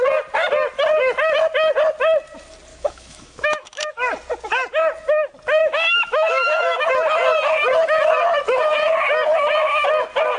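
A pack of beagles baying in quick, overlapping yelps while trailing game through brush, with a brief lull about one and a half seconds in before the voices pick up again.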